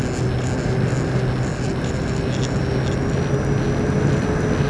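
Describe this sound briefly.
Electric motor of a radio-controlled model aircraft in flight, heard from a camera aboard the model.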